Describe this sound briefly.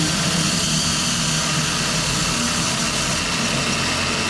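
Handheld metal-cutting circular saw cutting through the flange of a steel beam: a few knocks of handling.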